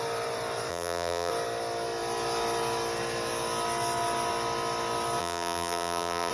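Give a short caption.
Small 21-gallon air compressor running steadily: a continuous mechanical drone of several steady tones over a hiss.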